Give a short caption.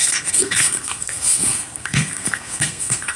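Two small dogs play-fighting: a rapid, irregular run of growls, snarls and snapping, broken by four sharp, louder outbursts.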